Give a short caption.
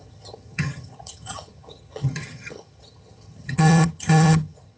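Close-up chewing and biting while eating spaghetti, with irregular wet mouth sounds and occasional crunchy bites.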